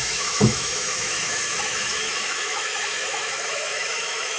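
Water running steadily from a kitchen tap into a container, shut off right at the end, with one light knock about half a second in.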